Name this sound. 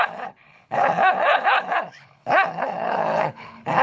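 dog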